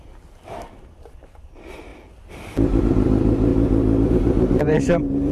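Kawasaki Z900's inline-four engine starts suddenly about halfway through and runs at a steady idle.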